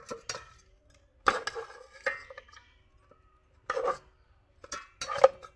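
Metal spatula clanking and scraping against aluminium pots as raw fish pieces are scooped and tipped from one pot into another: a run of irregular clinks, each with a short metallic ring.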